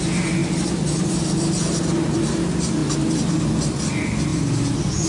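Marker pen writing on a whiteboard: quiet strokes.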